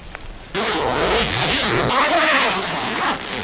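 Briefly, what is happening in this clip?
Tent door zipper being unzipped from inside a Snugpak Ionosphere tent.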